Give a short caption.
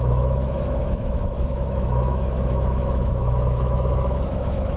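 Diesel engines of JCB 3DX backhoe loaders running at working speed as a backhoe digs and loads soil into a tipper truck, with a steady mechanical whine above the engine note.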